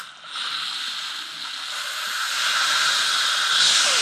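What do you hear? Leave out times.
Instant Pot steam release valve hissing during a quick pressure release, muffled by a towel laid over it, with liquid spitting out along with the steam because the pot was filled with too much broth.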